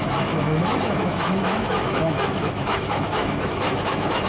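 Gas torch flame hissing against a steel bar clamped in a vise, with a rhythmic scraping of about four strokes a second over it.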